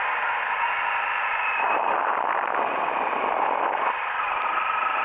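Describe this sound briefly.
Honda CRF 250L single-cylinder engine running under way on a dirt track, heard through a small camera microphone as a muffled, hissy drone with a faint steady hum.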